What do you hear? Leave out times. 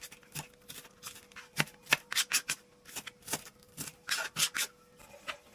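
Knife chopping an onion on a cutting board: sharp, irregular knocks of the blade on the board in short runs, with brief pauses between.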